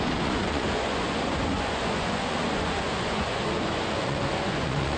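Fast mountain creek tumbling over rocks in a steady, even rush of white water.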